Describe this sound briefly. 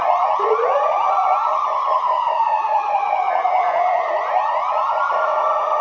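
Several police sirens sounding together from a patrol convoy. Slow wails rise and fall over one another, mixed with a rapid yelping warble.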